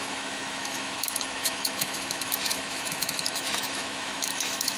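Small metal blade scraping and picking hardened glue off the end of a glass lamp bulb: a run of faint, small scratchy clicks, growing denser near the end.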